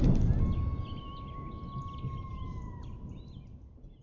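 Outro sting of a wildlife channel's logo: a low rumble dies away under short bird-like chirps, with a held whistle-like tone that dips slightly and stops about three seconds in.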